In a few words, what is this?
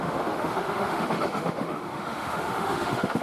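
freight train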